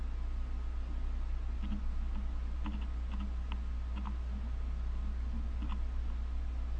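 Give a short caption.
A steady low hum with scattered light clicks, irregular and sometimes in pairs, like keys being tapped.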